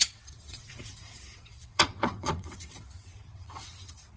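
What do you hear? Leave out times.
A socket wrench and sockets clinking and rattling as they are handled.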